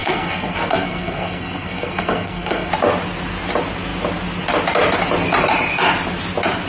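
Spatula scraping and knocking against a non-stick frying pan while stirring thick gram-flour (besan) batter as it cooks down and thickens. The strokes come irregularly, several a second, with a few louder knocks past the middle.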